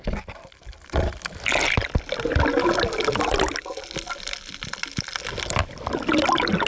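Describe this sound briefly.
Water sloshing and gurgling around a camera at the sea surface and underwater.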